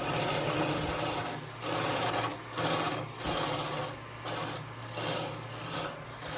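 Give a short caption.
Wood lathe running with a steady hum while a hand-held turning tool cuts a spinning wooden spindle, giving repeated rough scraping strokes as shavings come off.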